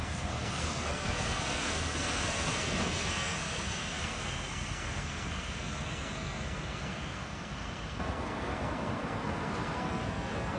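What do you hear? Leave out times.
Road traffic on city streets: a steady rumble of passing cars and buses, with engine hum low down.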